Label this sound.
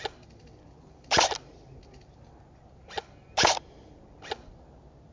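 airsoft gun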